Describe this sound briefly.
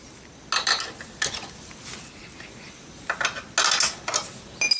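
Metal clinks and rattles of a motorcycle drive chain being handled and fitted at the rear sprocket of a Honda CB750.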